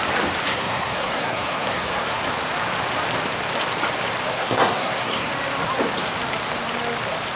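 Steady hiss of rain falling, with one sharp click a little under four and a half seconds in.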